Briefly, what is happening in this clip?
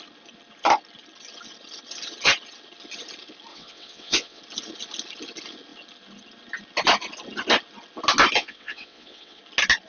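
Coconut milk and beef simmering in a wok, bubbling with irregular sharp pops and spits over a faint hiss.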